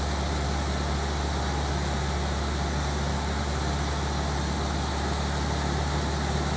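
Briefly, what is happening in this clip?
Single-engine light aircraft in flight.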